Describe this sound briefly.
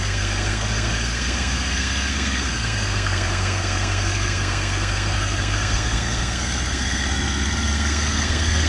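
Toyota pickup's engine running at low revs as the truck crawls over a boulder, the revs dropping and picking up again a few times.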